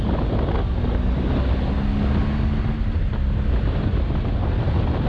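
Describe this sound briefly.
Heavy wind buffeting the microphone of a big twin-cylinder adventure motorcycle under way, with the engine note faintly rising and falling underneath.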